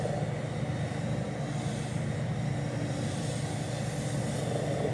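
Steady background hiss with a faint low hum (room tone), with no distinct sounds standing out.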